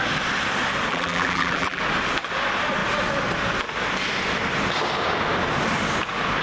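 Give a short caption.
Ice hockey in play in an echoing rink: skates scraping on the ice, with frequent sharp clacks of sticks and puck, and voices in the background.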